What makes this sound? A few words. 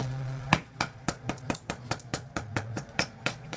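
camp stove fire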